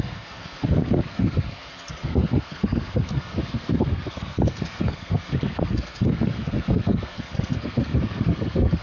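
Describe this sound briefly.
Air from a fan buffeting the phone's microphone, an uneven low rumble that swells and drops in quick gusts.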